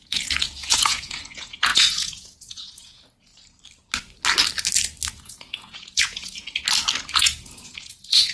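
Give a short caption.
Close-up ASMR eating sounds of biting and chewing meat off a barbecue-glazed roast chicken drumstick: runs of sharp, wet mouth clicks with a few short pauses.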